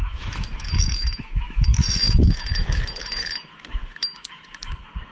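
Fishing reel being cranked in short bursts of high whirring while a fish is played on the line, over a low rumble that fades about three and a half seconds in.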